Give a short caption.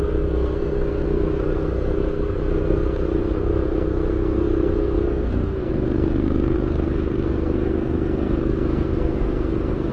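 Triumph Street Scrambler 900's parallel-twin engine running through an aftermarket Zard exhaust at steady cruising revs.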